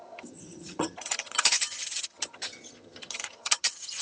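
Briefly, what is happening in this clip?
Cordless impact tool running in short bursts to spin out the triple-square bolts of a CV axle's inner joint flange, with light metallic clinks from the socket and bolts between bursts.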